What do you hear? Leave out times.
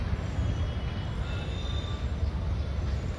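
A train running through the railway station: a steady low rumble with a few faint, short high squeals.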